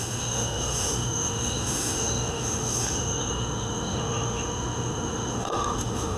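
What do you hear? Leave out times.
Steady high-pitched chorus of night insects, crickets, running throughout.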